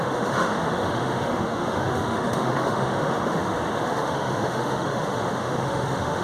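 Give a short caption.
A steady rushing noise of outdoor background, even throughout, with a few faint ticks.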